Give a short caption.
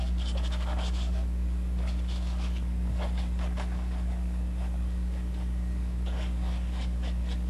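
A small paintbrush scratching and dabbing oil paint onto canvas in short, irregular strokes, over a steady low hum.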